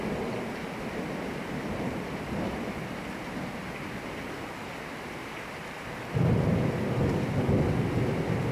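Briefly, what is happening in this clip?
Thunder rumbling over steady rain.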